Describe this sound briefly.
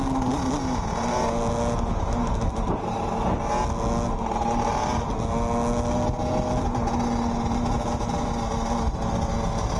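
Dirt bike engine running at road speed, its pitch shifting up and down with the throttle, under a heavy rush of wind on the microphone.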